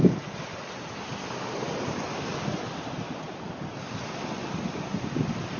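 Small surf breaking and washing up a sandy shore, a steady hiss, with wind on the microphone adding a brief low rumble in the first half second.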